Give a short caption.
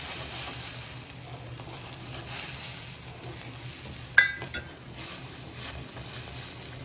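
Palm-jaggery syrup and sesame oil bubbling and sizzling at the boil in an iron kadai as dry ginger powder is tipped in and stirred with a steel ladle.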